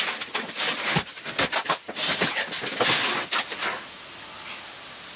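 A run of light, irregular clicks and knocks, as of things being handled and set down, stopping about three and a half seconds in and leaving only faint room hiss.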